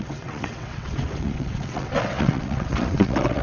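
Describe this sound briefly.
Bags of plastic full-body decoys being carried up a metal trailer ramp and loaded into an enclosed trailer.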